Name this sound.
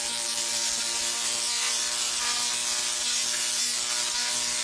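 Tesla coil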